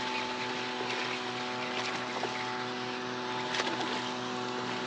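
Steady hum of a bass boat's electric trolling motor, with a few short splashes as a hooked bass is reeled in.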